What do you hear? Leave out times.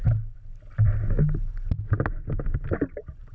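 Outrigger canoe paddle strokes heard from a camera mounted on the paddle.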